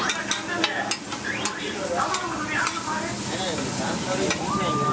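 A metal spatula scraping and clattering on a large flat iron tawa, with many sharp clicks, while egg bhurji and fish pieces sizzle in the oil on the griddle.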